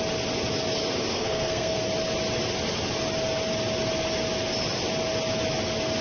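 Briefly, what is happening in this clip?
Steady fan-like machinery hum of a plant room, with a faint steady whine that drops out briefly now and then.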